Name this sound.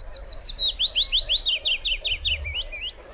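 warbler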